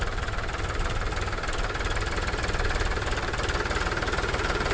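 Powertrac 439 Plus tractor's three-cylinder diesel engine running steadily as the tractor drives through the field, with a fast, even low throb.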